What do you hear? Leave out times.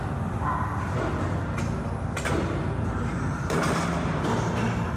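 Gym ambience.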